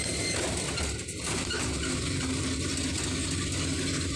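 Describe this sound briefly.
Vehicle engine running steadily with road noise, heard from inside the passenger cab of a moving vehicle: a continuous low hum.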